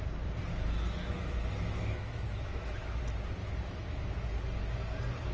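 Steady low rumble of background noise.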